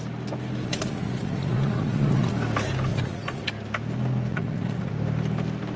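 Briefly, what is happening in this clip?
Mitsubishi Pajero engine heard from inside the cabin, pulling the 4WD slowly up a steep rutted dirt track, its note rising and falling with the throttle.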